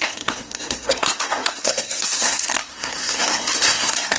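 Plastic blind-bag packaging being torn open and crinkled by hand: a run of sharp crackles and rustles.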